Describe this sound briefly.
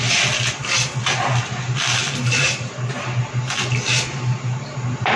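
Kitchen utensils and a pan clinking and knocking while tea is being made: scattered light clinks.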